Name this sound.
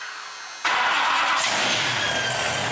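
car engine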